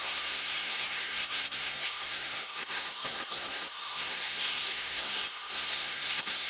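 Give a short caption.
Wood lathe running with a steady high whine while a tool works the spinning wood vase blank, giving a loud hissing scrape.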